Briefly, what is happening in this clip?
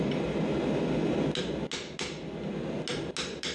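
Hammer blows on a hot chisel cutting into a glowing mild steel bar clamped in a vise.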